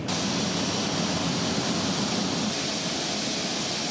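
Steady rushing noise of jet aircraft engines on an airport apron, stepping up louder and brighter about a third of a second in.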